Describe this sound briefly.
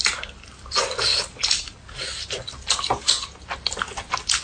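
Close-miked eating of roast chicken: chewing and biting, with many short wet clicks and smacks coming in uneven bursts.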